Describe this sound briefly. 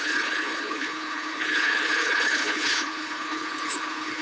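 Turning tool cutting a quarter-inch tenon on a small wooden spindle spinning on a wood lathe.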